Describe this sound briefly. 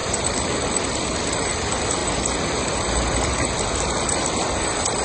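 Steady high-pitched drone of insects in the surrounding woods, faint but continuous.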